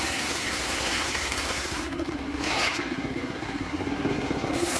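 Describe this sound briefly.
Homemade circular sawmill blade ripping lengthwise through a trembesi (rain tree) log: a loud, steady cutting noise over the running drive.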